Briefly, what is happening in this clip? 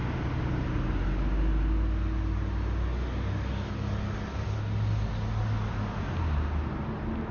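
Street traffic.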